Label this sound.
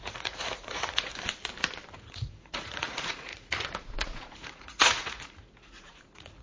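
plastic wrapper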